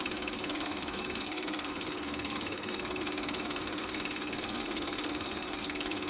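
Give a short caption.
Super 8 film projector running: a steady motor whir and hum with several constant tones, unchanging throughout.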